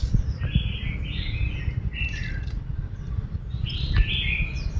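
White-eye giving short, high twittering chirps in three or four brief clusters, over a steady low background rumble, with a light tap or two.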